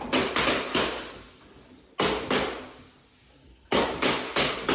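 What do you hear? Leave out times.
Tapping blocks knocked against the edge of a row of laminate floor planks, driving the locking joints home with light taps.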